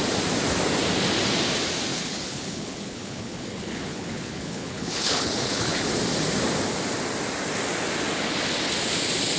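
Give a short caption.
Ocean surf: waves breaking on a beach and washing up the shore. A steady rushing that swells and eases, with several sharper hissing surges as new waves break.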